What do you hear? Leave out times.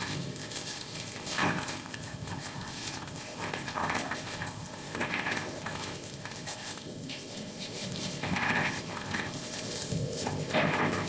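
Gloved hands rubbing a wet spice marinade into raw potato slices in a nonstick pan.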